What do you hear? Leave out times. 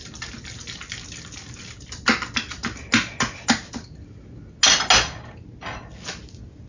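Metal spoon tapping and scraping against a ceramic ramekin as thick genfo porridge is pressed into shape, a quick irregular run of small clicks and knocks.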